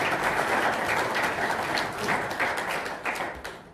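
Audience applauding, a dense patter of many hands clapping that dies away toward the end.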